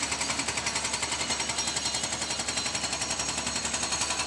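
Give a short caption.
Excavator-mounted hydraulic breaker hammering rapidly and steadily, breaking up the stone and concrete of an old bridge.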